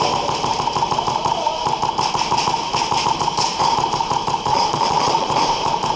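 Airsoft gunfire from HPA-powered guns, including an MP5 replica: rapid strings of sharp snapping shots, several a second, going on without a break.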